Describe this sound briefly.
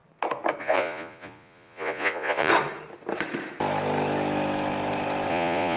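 Single-serve coffee pod machine brewing a cup: a few knocks and clicks of handling.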